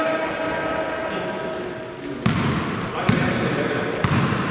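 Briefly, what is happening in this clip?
Basketball dribbled on a sports-hall floor.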